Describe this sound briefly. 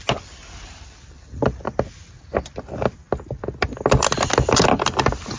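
Irregular clicks and knocks of a screwdriver working the screws out of a plastic air filter housing in a car's engine bay, with plastic rattling as the tool and box are handled. The clicks come in two busier stretches, with a quieter gap in between.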